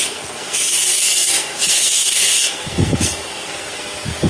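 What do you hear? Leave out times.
Servo motors in a 3D-printed robotic hand buzzing in short bursts, often two in quick succession, as the fingers are driven closed and open again. A few low knocks fall between the bursts.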